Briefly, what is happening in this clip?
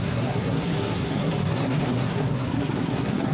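A motor vehicle engine running in the background.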